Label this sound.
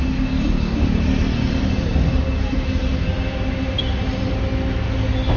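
excavator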